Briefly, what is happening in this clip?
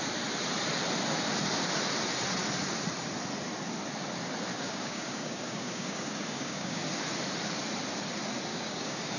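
Ocean surf breaking and washing up over wet sand.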